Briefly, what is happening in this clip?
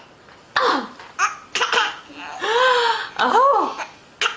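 A baby laughing in repeated bursts, several of them long high-pitched cries that fall in pitch, with short sharp catches in between.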